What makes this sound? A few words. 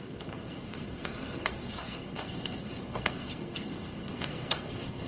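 shaving foam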